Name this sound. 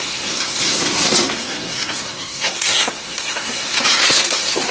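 paper folders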